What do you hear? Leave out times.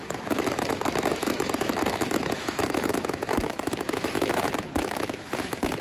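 A continuous barrage of fireworks and firecrackers, a dense rapid crackle of bangs with no break, and a few louder single reports standing out now and then.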